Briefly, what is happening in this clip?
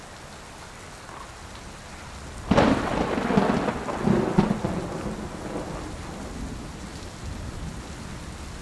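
City street ambience in a heavy snowstorm: a steady rushing noise with low rumbling surges that swell and fade.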